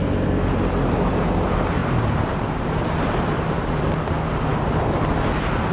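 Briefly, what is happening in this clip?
2016 Polaris Sportsman 570 ATV's single-cylinder engine running under way, its pitch rising and falling with the throttle.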